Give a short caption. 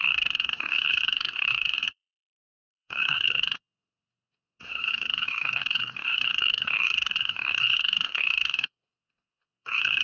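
A toad calling.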